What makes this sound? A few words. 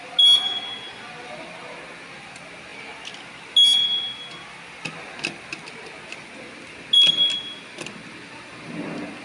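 alarm panel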